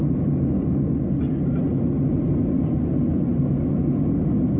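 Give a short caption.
Steady drone inside the cabin of a Boeing 737-800 in flight, the CFM56-7B engines and the airflow over the fuselage heard as an even, deep rumble from a window seat over the wing.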